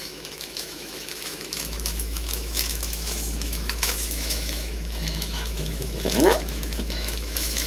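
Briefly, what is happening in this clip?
Plastic packaging crinkling and rustling as diamond painting kits are handled and unwrapped, in scattered faint crackles.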